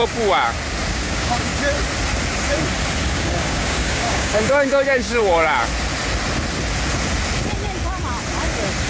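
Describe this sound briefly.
Water discharging from a reservoir sediment-flushing tunnel outlet, a loud, steady rush of spray and churning water, with wind buffeting the microphone.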